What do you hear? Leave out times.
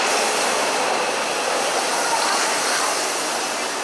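Seibu 6000 series electric train running away along the track, its wheel and rail noise fading steadily as it recedes.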